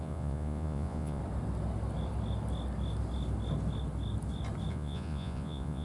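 A cricket chirping in short, even pulses at one high pitch, about three a second, starting up about one and a half seconds in, over a low steady background rumble.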